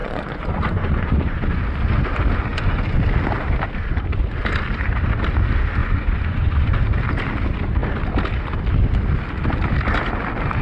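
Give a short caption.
Electric full-suspension mountain bike riding down a dirt trail: tyres rolling over dirt and stones with scattered clicks and rattles from the bike, and wind rumbling on the microphone.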